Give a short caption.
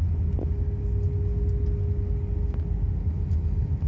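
Cabin noise of an Airbus A320 rolling along the runway after landing: a loud, steady low rumble from the wheels and engines, with a steady whine on top.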